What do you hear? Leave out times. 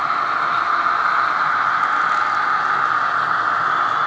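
HO scale model freight train running past: the diesel model's motor whirring and the cars' wheels rolling on the rails.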